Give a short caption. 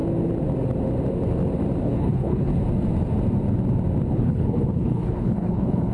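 Porsche 911 Turbo (997)'s twin-turbo flat-six heard from inside the cabin at track speed, under a steady loud rush of road and tyre noise. The engine note rises several times as the car accelerates.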